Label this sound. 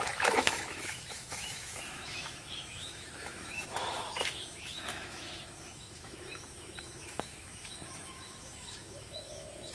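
bird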